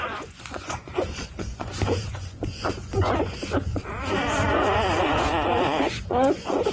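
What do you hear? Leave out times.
Newborn chocolate Labrador puppies squeaking and whining while they nurse.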